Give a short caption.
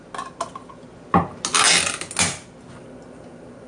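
Ring-pull lid on a metal can of mackerel being opened: a few clicks and taps.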